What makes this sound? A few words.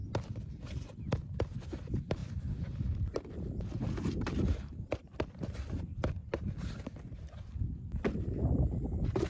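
toy handling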